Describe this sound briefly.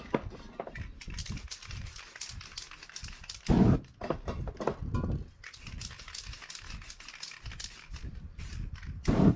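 Aerosol spray paint cans hissing in bursts.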